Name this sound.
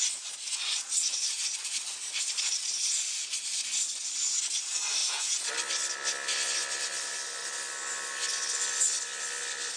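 air blow gun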